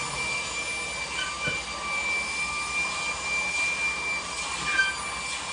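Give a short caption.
Stick vacuum cleaner running steadily: an even, high motor whine over a rushing air hiss.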